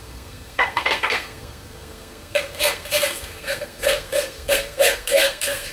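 A spoon scraping and pressing blended apple purée through a fine-mesh metal sieve. A few scrapes come about half a second in, and from about two seconds in there is a run of short rasping strokes, several a second.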